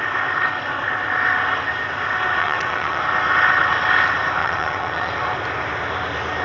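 Freight train running on the mountain grade: a steady rushing noise that grows gradually louder toward the middle.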